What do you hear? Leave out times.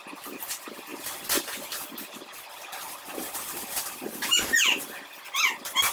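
Shiny metallic gift wrap being torn off a box and crinkled by hand: a few sharp crackles.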